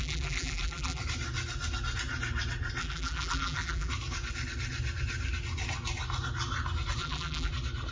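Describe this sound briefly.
Manual toothbrush scrubbing teeth in quick back-and-forth strokes over a steady low hum.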